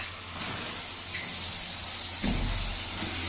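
Timed push-button shower running: spray from an overhead shower head falling onto the floor of a small tiled cubicle, as a steady hiss.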